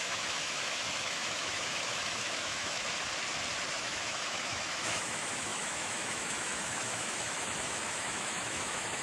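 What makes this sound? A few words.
stream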